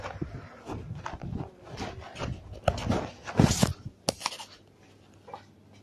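Rustling, scraping and knocks from a phone being handled and moved about, loudest about two and a half to four seconds in, then dying down to a few faint clicks.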